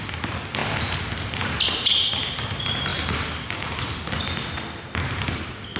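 Basketballs bouncing and sneakers squeaking on a gym floor as several players run a layup drill; the squeaks are short and high-pitched, some sliding in pitch.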